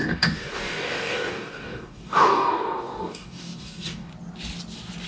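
A person sniffing and breathing close to the microphone while smelling a freshly pulled transmission bearing for a burnt smell. There are two light clicks near the start and a stronger sniff or breath about two seconds in.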